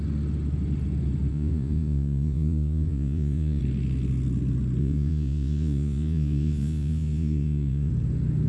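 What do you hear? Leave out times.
Tractor engine running steadily.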